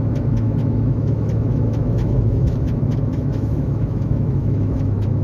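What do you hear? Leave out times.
Suzuki XL7 being driven, heard from inside the cabin.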